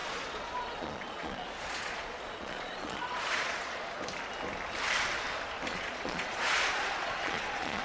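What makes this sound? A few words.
crowd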